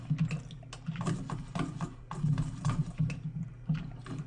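Computer keyboard keys clicking irregularly, several presses a second, as keyboard shortcuts are pressed.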